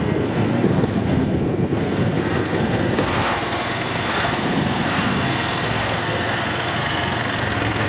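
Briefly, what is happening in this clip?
A moving vehicle's engine running, with road noise, steady throughout.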